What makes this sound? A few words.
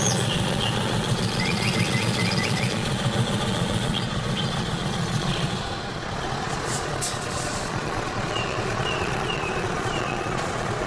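RC truck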